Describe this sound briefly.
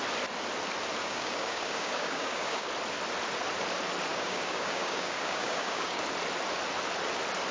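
Shallow river running fast over and around rocks in small rapids: a steady, even rush and babble of water that does not change.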